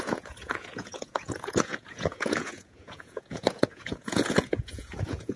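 Footsteps crunching on loose rock and gravel, a run of short irregular crunches.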